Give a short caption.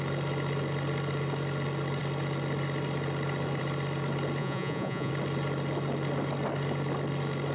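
A fishing boat's engine running steadily under way: a loud, even hum with a strong low note and many overtones above it.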